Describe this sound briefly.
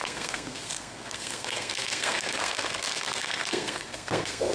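Plastic packaging crinkling and rustling as it is handled.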